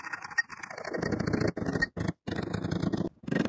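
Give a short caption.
Hammer-and-dolly work on a steel door skin: quick runs of taps as the skin's lip is rolled over the door shell's edge, in several stretches broken by abrupt stops.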